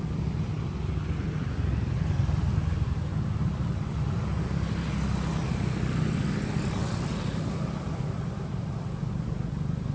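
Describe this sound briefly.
Distant road traffic.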